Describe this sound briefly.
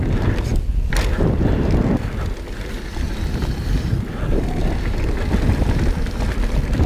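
Mountain bike riding fast down a dirt trail: wind buffeting the microphone and the rumble of tyres and bike over rough ground.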